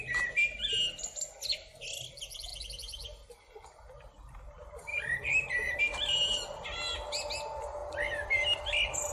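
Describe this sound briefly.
Common blackbird singing.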